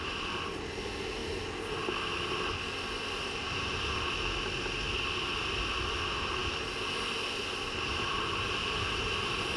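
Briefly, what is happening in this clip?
Ducati Hyperstrada motorcycle riding at a steady cruise: the L-twin engine running under even throttle beneath a steady rush of wind over the bike-mounted camera.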